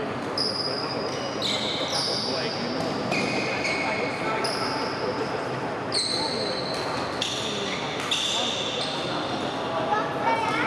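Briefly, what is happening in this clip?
Badminton rally in a large hall: court shoes squeaking in short, high squeals on the mat as the players move, with sharp racket strikes on the shuttlecock.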